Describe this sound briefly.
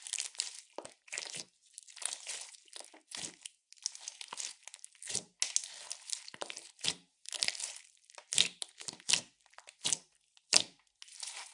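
Clear slime loaded with glitter and sprinkles being stretched, folded and pressed by hand, giving a constant irregular crackling and popping.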